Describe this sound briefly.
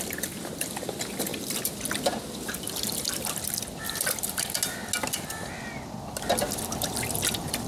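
Water pouring and trickling, with many small splashes and clicks.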